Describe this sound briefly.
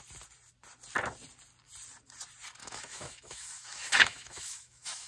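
Paper pages of a handmade junk journal being turned by hand: several short rustles and swishes of paper.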